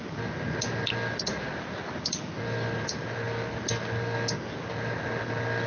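Computer mouse clicking: about ten short, sharp clicks at uneven intervals while code blocks are dragged and dropped, over a faint steady hum.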